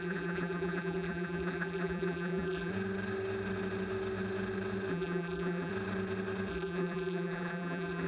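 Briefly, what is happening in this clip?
Quadcopter's motors and propellers running steadily in flight, heard up close from a camera mounted on the craft.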